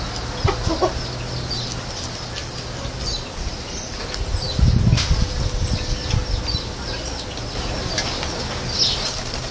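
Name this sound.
bird wings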